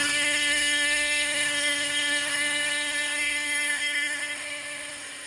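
A single steady pitched tone with many overtones cuts in abruptly and slowly fades out.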